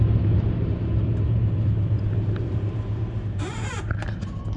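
Steady low engine hum, with a short burst of hiss about three and a half seconds in.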